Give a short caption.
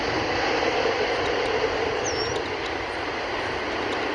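McDonnell Douglas MD-11 trijet's jet engines at takeoff power on the runway roll: a loud steady rushing noise with a strong high hiss that slowly fades as the aircraft moves away.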